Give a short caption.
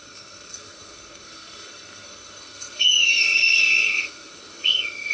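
Bird-of-prey screams.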